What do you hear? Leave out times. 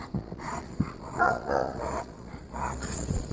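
Two dogs, a Dogue de Bordeaux and a small white dog, play-fighting in snow: a string of short dog vocalisations, with scuffling in the snow between them.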